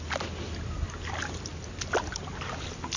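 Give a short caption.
Water splashing and sloshing as a hooked carp pulls a floating plastic-bottle float through shallow water.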